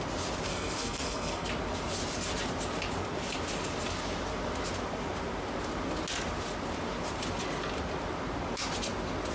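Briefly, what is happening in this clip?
A sheet of paper being folded and creased by hand: irregular crackles and rustles as the folds are pressed flat, with a few sharper snaps, over a steady faint hiss.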